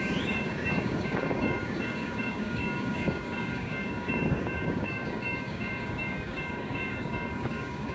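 Union Pacific freight train of boxcars and tank cars rolling through, a steady rumble of the cars on the rails with several high ringing tones held steadily over it.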